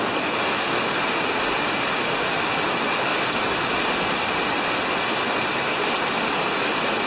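Steady rushing of a river or stream, an even wash of water noise, with one faint click about halfway through.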